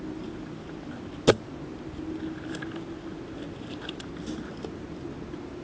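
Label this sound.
airsoft gun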